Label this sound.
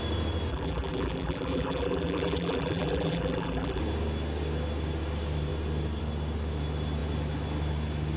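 diesel locomotive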